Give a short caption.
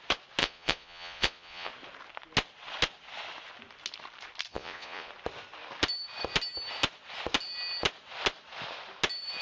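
Handgun fired in rapid strings, often two shots close together, with short pauses between strings.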